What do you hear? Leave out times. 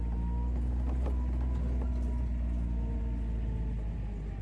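Engine of a utility vehicle running steadily while it drives, its pitch drifting gently up and down with speed.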